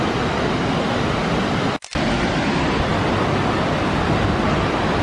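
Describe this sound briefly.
Steady rushing of the Giessbach Falls, a tall waterfall in several tiers.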